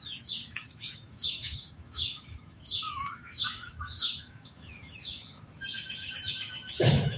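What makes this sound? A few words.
bird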